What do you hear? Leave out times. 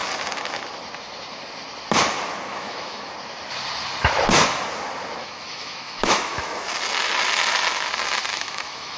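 Aerial fireworks shells bursting in a display.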